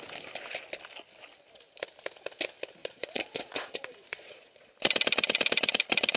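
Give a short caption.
Paintball marker firing a rapid, continuous stream of shots.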